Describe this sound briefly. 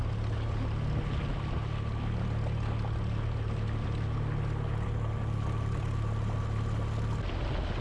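Boat outboard motor running steadily under way, a constant engine hum with a dense hiss over it.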